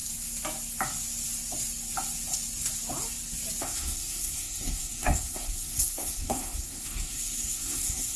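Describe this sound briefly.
Sliced onions and garlic sizzling in hot oil in a frying pan while being stirred with a wooden spoon: a steady hiss with frequent scrapes and taps of the spoon on the pan, and a few sharper knocks. The sizzle eases off gradually.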